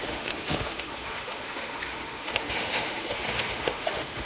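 Steady trickle of running water at a fish pond, with a few faint knocks.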